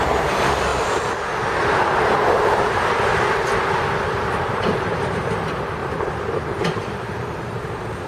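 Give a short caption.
Steady city street traffic noise: a dense hiss of passing cars and other vehicles, with a couple of short clicks.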